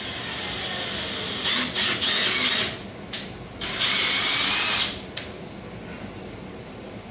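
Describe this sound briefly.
Cordless drill power-tapping M4 threads.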